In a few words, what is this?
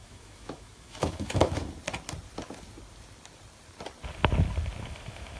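cat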